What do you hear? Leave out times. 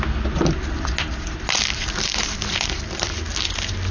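Dyed gym chalk blocks crunching and crumbling as fingers squeeze and break them into powdery crumbs, a dense run of sharp, irregular crackles.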